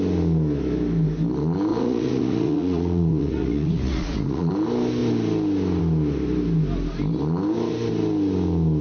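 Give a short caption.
Toyota Calya engine revved repeatedly through a home-made racing exhaust: the standard muffler is removed and replaced with straight pipe, ending in a Zigen rear silencer with dual tips.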